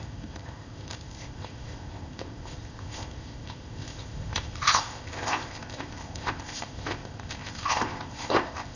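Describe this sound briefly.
Close-up chewing and biting of food eaten by hand, with many small crunches and mouth clicks.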